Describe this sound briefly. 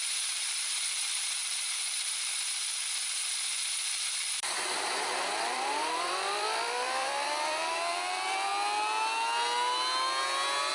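Compressed air hissing loudly and steadily through a homemade Tesla turbine as it spins a two-blade propeller at about 7200 rpm.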